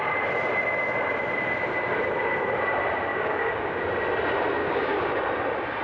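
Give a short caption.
Boeing 747's four jet engines at take-off power as the airliner rolls, lifts off and climbs away, with a steady high fan whine that slides slightly lower in pitch.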